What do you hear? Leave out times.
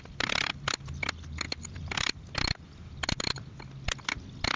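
Hammer blows on a quarter seated on a steel ring mandrel, shaping the coin into a ring.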